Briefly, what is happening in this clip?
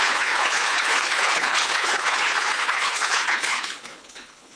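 Audience applauding: many hands clapping together.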